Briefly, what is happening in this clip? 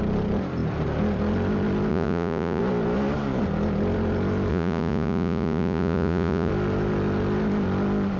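Sierra Echo electric race car driven hard on sand: its 400-volt electric motor and gear reduction whine steadily under power, the pitch rising and falling with the throttle a few times, over the noise of the run.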